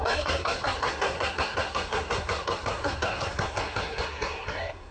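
Rapid, evenly spaced sharp knocking, about five knocks a second, fading gradually and stopping shortly before the end.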